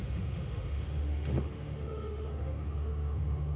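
Steady low rumble of a motor vehicle engine, with a faint click about one and a half seconds in.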